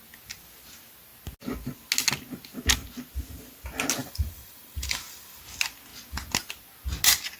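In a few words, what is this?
shaver housing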